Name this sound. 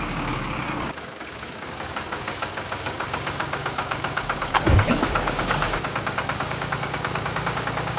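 truck engine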